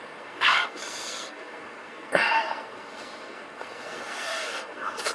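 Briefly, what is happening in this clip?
A man eating grilled snakehead fish with his fingers.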